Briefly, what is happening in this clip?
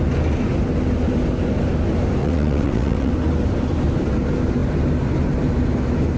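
Combine harvester running steadily while harvesting, heard from on board: a loud, even drone of its engine and threshing machinery with a steady low hum.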